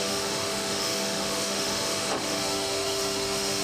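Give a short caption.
Palfinger PK32080 articulating truck crane's hydraulic system running under the truck's engine power as the boom is raised and folded up: a loud, steady machine hum with a whine in it. The tone changes slightly a couple of times, and there are two faint clicks.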